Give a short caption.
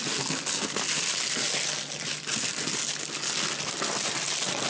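Bubble wrap and plastic packaging crinkling and rustling as hands dig into a box and unwrap an item, in irregular crackling bursts.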